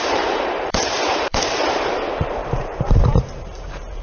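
Shots from a semi-automatic .308 Winchester rifle, each followed by a short echo. Three come in quick succession, under a second apart, then after a pause of nearly three seconds with a few dull thumps, one more shot comes at the end.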